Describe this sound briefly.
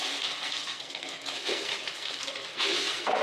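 Small glass marbles poured from a plastic jar into a glass vase packed with rocks and marbles: a dense clattering of glass on glass and stone.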